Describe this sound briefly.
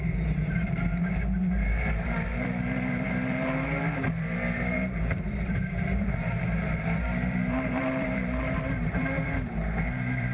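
Rally car engine heard from inside the stripped, roll-caged cabin, driven hard: the engine note climbs under acceleration and drops back several times as the driver shifts and lifts.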